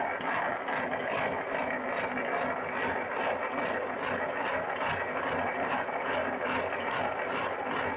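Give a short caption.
Horizontal milling machine running under power feed, its multi-point cutter cutting a tooth space into a spur gear blank: a steady mechanical clatter with a regular ticking.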